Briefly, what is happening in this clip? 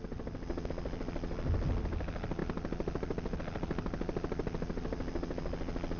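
Helicopter rotor chopping steadily with engine whine.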